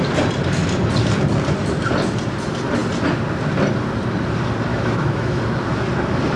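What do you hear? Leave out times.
Electric interurban railcar running on rough street track, its wheels clicking over rail joints, the rumble slowly fading as it draws away.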